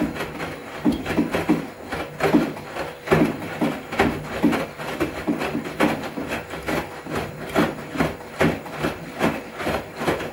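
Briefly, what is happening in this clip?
Front-loading washing machine in its wash cycle: wet towels tumbling and sloshing in the drum with repeated soft thuds over a steady motor hum.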